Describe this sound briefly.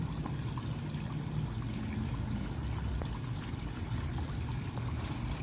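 Water pouring steadily from an old hand-pump spout into a galvanized pail and spilling over the rim of a tipped galvanized tub onto rocks, a continuous splashing trickle into a garden pond.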